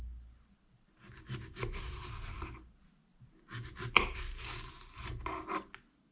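Kitchen knife slicing a zucchini lengthwise on a wooden cutting board: two long cutting strokes about a second and a half each, with light knocks of the knife and pieces on the board.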